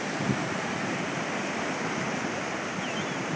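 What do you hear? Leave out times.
Atlantic Ocean surf breaking and washing up a sandy beach, a steady rush of waves.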